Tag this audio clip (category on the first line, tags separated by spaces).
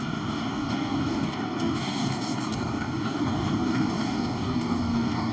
Sound effects > Vehicles
tram vehicle